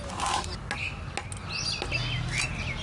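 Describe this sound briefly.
Raw red vetki (barramundi) being cut into steaks on a boti, a large curved kitchen blade: four sharp cracks as the fish is forced through the blade, with birds chirping in the background.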